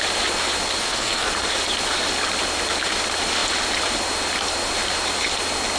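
Wild boar feeding in snow: scattered soft clicks and crunches of chewing and rooting, over a steady hiss with a faint high whine and low hum from the recording device.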